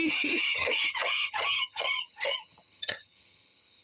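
A man laughing in a quick run of about seven bursts that stops about three seconds in.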